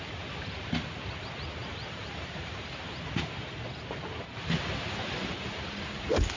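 Steady outdoor hiss with a few soft clicks, and one sharp click about six seconds in.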